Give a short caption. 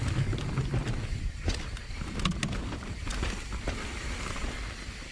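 Mountain bike riding down a bike-park trail: wind buffeting the microphone over steady tyre and bike noise.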